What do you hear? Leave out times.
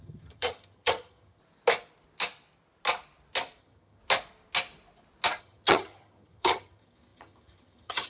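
Hammer striking the back of a splitting blade set into the top of an upright bamboo culm, driving it down to split the bamboo.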